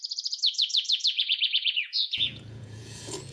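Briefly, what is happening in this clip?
Water poured from a small cup into a little bowl.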